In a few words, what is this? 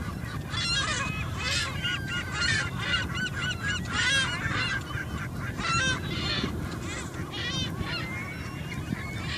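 bird colony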